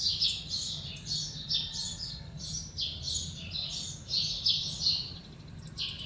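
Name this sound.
white-eye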